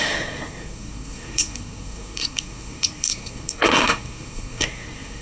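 A pair of six-sided dice rolled onto a paper game board on a table: a few faint clicks, then a short clatter as the dice land and tumble a little under four seconds in, with a couple of small taps as they settle.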